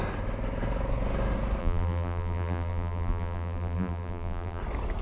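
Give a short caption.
Honda Africa Twin's parallel-twin engine running at a steady pace while the bike is ridden along a rough dirt trail. Scattered clicks and knocks come from the bike over the uneven ground.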